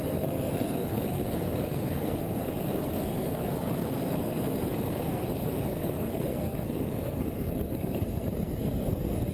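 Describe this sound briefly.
Porsche 911 GT3 flat-six engine running hard at track speed, heard from the onboard camera mixed with heavy wind and road noise. Its pitch climbs in short sweeps several times as it pulls through the gears.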